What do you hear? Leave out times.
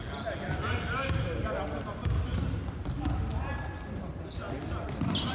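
Basketball game sounds in a large gym: a basketball bouncing on the hardwood court now and then amid players' and onlookers' voices calling out and chattering.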